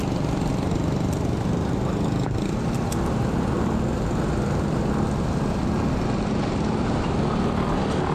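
Motor scooter riding through city traffic, heard from its handlebars: a steady low rumble of engine and road noise.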